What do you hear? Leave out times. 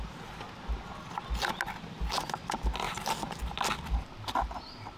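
Large steel kitchen knife chopping red onion on a wooden cutting board: an irregular series of crisp chops, each a crunch through the onion layers and a knock of the blade on the wood.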